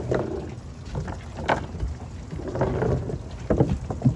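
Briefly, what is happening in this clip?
Irregular taps, clinks and knocks with bouts of rubbing as a wet dog is towel-dried on a wooden deck, its metal chain leash and claws knocking on the boards.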